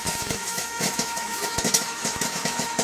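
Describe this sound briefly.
Kernels popping in the kettle of a tabletop popcorn machine.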